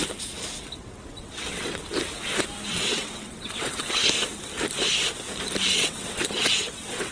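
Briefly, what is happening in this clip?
Hooked trout splashing at the surface as it is played in and netted.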